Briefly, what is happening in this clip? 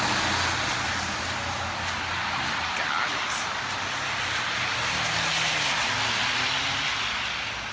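Road traffic passing on a wet, slushy road.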